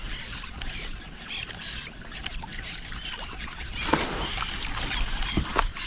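Small waves lapping against a plastic kayak hull, with irregular light clicks and taps and a few louder knocks about four and five seconds in.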